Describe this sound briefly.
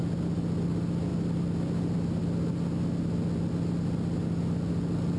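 De Havilland Canada DHC-2 Beaver's Pratt & Whitney R-985 radial engine and propeller running with a loud, steady drone, heard from inside the cockpit.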